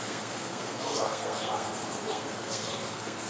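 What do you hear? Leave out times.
Wood stain being rubbed onto a pine 2x4 board, a soft steady scratchy rubbing of the applicator along the grain. A single dull thump late on.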